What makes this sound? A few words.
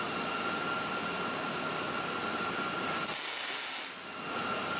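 welding arc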